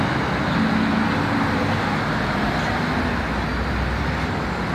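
Steady road traffic at a city intersection: cars driving across, a continuous hum of engines and road noise.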